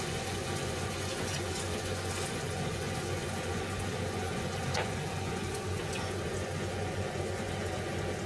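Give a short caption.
Steady sizzling from chicken rice cooking in a glass-lidded frying pan on a gas hob, over a low steady hum.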